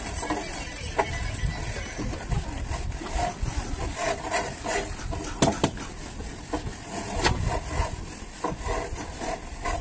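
Hand-work noise from plastering a wall with cement: scattered knocks and scrapes of wooden battens and tools on wet plaster.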